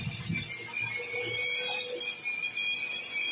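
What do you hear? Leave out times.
Multirotor drone's electric motors and propellers whining with steady high tones over a hiss.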